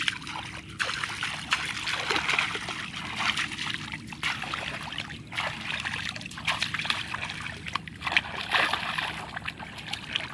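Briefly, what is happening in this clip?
Water splashing and sloshing as a person wades through shallow muddy water and gropes in it by hand, with many short irregular splashes.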